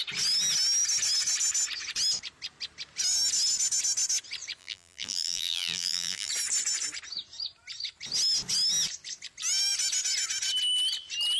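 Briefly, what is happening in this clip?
Loud, dense chorus of many small songbirds chirping and trilling in agitation, a bird-lure recording made to draw in wild small birds. The fast, repeated high notes come in bursts separated by short breaks.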